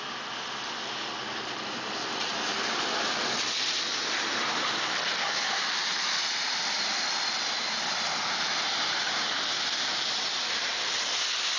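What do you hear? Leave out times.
Traffic passing on a wet street.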